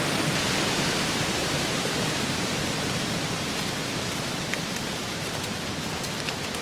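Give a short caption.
Hands splashing and scrubbing rocks in a shallow creek pool, a run of small splashes and clatters.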